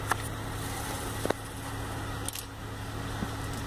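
A Honda's engine idling, a steady low hum heard from inside the car's cabin, with a couple of faint clicks.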